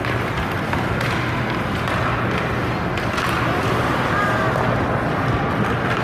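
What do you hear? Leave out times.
Ice hockey play in a rink: skate blades scraping the ice and a handful of sharp clacks of sticks and puck, over a steady hum in the arena.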